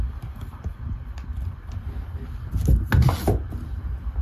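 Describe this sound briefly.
Handling noise from the recording phone being moved.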